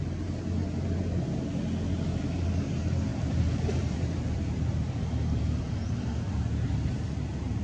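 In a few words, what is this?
ambient noise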